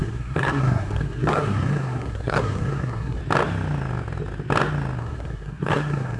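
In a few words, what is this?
motorcycle exhaust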